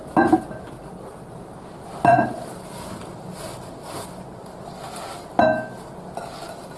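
Glass bowls clinking together three times, each a sharp clink with a short ring, over a faint rustle of chopped spinach leaves being tipped and pressed into the bowl.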